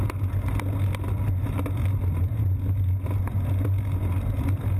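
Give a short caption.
Loud, steady low rumble of a bicycle riding along a concrete sidewalk, picked up through a GoPro Hero 2 camera mounted on the seat post.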